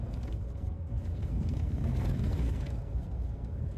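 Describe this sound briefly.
Steady low rumble of a vehicle driving on a gravel dirt road, heard from inside the cab: tyres on loose gravel and the engine.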